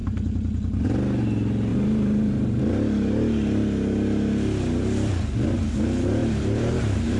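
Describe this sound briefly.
Can-Am Outlander XMR 850 ATV's V-twin engine revving up and down again and again as it is ridden, the pitch rising and falling throughout.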